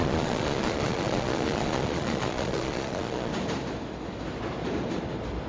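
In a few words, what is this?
rumble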